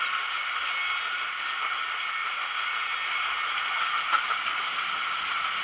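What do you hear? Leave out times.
Jinnah Express passenger coach running at speed, heard from its window.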